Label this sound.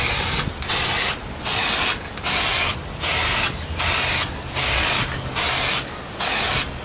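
spray can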